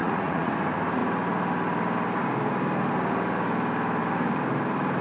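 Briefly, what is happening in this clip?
Diesel engine of a hydraulic interlocking block-making machine running steadily and loudly under work.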